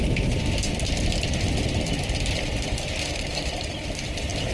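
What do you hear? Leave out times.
Fishing boat's engine running steadily under a continuous rush of water splashing along the hull.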